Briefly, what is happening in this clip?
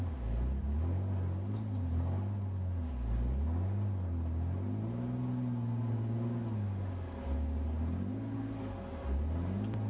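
Off-road 4x4's engine heard from inside the cab, its revs rising and falling again and again as it is driven over rough ground.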